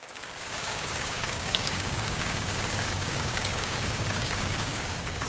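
Steady rain falling, fading in over the first second: a recorded rain-sounds track.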